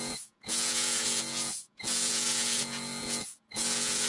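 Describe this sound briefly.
Plasma cutter cutting through sheet steel: a loud, steady hiss of the arc and air over a buzzing hum.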